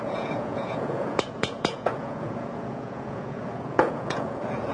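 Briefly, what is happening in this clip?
Metal saucepans knocked and set down on a steel stovetop.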